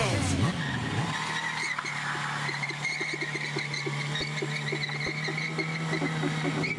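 Kawasaki Z1000 inline-four engine held at steady high revs while the rear tyre spins and squeals on asphalt in a smoking burnout. The revs drop near the end.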